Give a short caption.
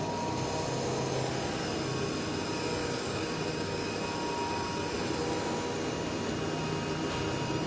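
CNC flatbed cutting machine running as it cuts a PP hollow sheet: a steady rushing, vacuum-like roar with faint tones that come and go as the cutting head moves.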